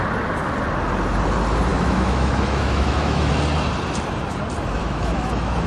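Road traffic on a busy city street: a steady low rumble of car and bus engines and tyres under an even hiss.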